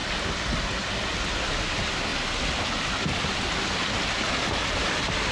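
Waterfall water falling and rushing in a steady, even hiss like heavy rain, with one sharp tick about three seconds in.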